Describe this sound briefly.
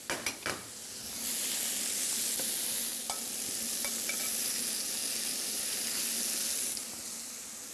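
Scampi, cherry tomatoes, spinach and pasta sizzling in olive oil in a hot frying pan while being stirred with tongs.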